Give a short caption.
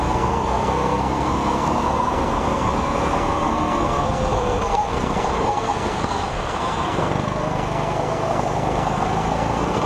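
Go-kart engine running at speed, heard from on board the kart. Its pitch rises and falls slowly as the throttle is worked through the corners.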